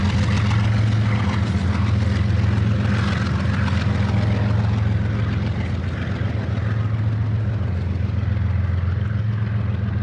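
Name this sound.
diesel locomotive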